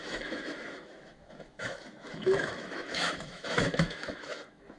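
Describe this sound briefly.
Foam packing insert and cardboard box being handled: irregular scraping and rustling with several light knocks as the foam layer is lifted off a boxed airsoft rifle.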